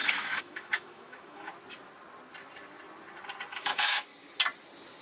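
Cordless drill/driver run in one short burst at the bandsaw's blade guide, followed by a sharp click; lighter clicks and knocks of handling parts come before it.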